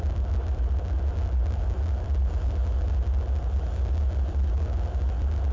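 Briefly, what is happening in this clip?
Beijing subway train running through a tunnel, heard from inside the car.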